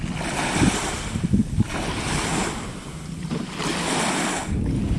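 Small waves washing up on a sandy shore in three hissing surges, each about a second long, with wind buffeting the microphone; the wind rumble grows heavier near the end.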